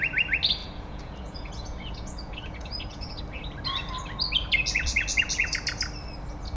Czerwone Maki, Kraków, Poland - massive and microscopic sense-meaning: nightingale
Day 1 of the autoethnographic, collaborative writing project.
województwo małopolskie, Polska, 18 May 2020